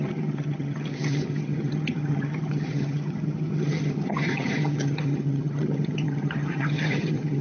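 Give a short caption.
Jet ski engine idling steadily, with irregular sharp taps and knocks of small waves slapping against the hull.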